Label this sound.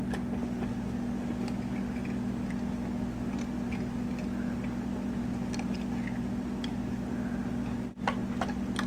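mechanical hum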